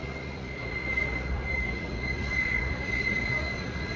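Jet airliner's turbofan engines running at low power on the ground: a steady high whine over a low rumble.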